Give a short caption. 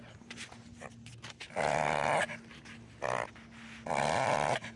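Beagle reverse sneezing.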